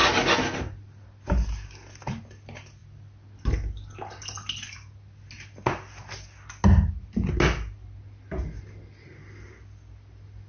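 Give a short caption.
Dishes and cooking utensils clinking and knocking.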